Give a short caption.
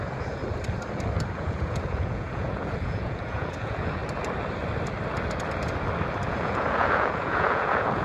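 Wind buffeting the microphone and tyre and road noise from an electric bike being ridden at speed, with scattered faint clicks and a few louder gusts.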